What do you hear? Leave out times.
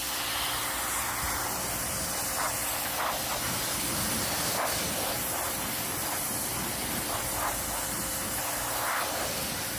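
Parkside PHD 170 D2 electric pressure washer spraying its high-pressure jet onto a stone wall base.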